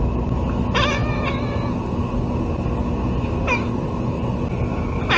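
Long-haired black cat chattering, the excited call cats make on spotting a bird or insect they can't reach. Four short chirping calls, most falling sharply in pitch: one at the start, then about 0.8, 3.5 and 5 seconds in.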